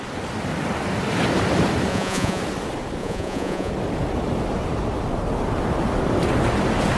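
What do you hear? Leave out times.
Ocean surf: waves breaking and washing in a steady rush that swells and eases a few times.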